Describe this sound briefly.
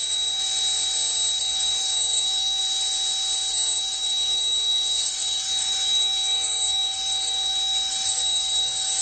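LEDF68-1A35 68 mm electric ducted fan running at a steady high speed on a 14.8 V 4S battery, a loud even high-pitched whine.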